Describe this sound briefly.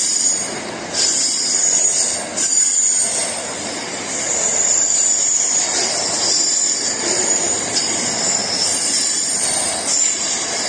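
Freight train's container wagons rolling past close by: a steady rumble of wheels on rail with high-pitched wheel squeal that comes and goes, and an occasional knock as wheels cross rail joints.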